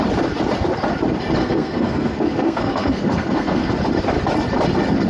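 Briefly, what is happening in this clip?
Passenger express train running on the rails, heard from aboard: a steady rumble of wheels on track with clickety-clack over the rail joints.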